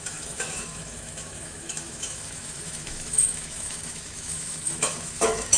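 Goat lung gravy sizzling steadily in an uncovered kadai over a medium flame, the masala still wet and cooking. A few light knocks come near the end.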